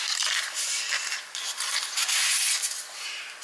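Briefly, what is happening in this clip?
Paper pages of a handmade junk journal rustling and crinkling as they are handled and turned: several short rustles.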